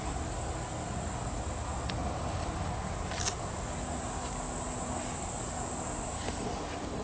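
Insects, such as crickets, chirring outdoors in a steady high-pitched trill that fades out near the end.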